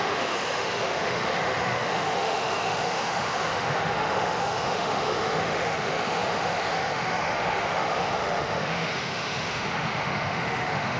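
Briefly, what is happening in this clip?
Harrier jump jet's Pegasus turbofan running loud and steady as the jet flies slowly past.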